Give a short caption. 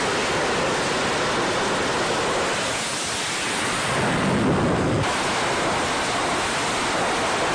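Lockheed Martin F-35C's Pratt & Whitney F135 turbofan whining steadily at low power.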